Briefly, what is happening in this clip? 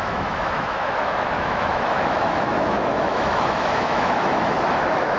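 Steady motorway traffic: heavy lorries and cars passing, a continuous rush of tyre and engine noise that swells and fades as each vehicle goes by.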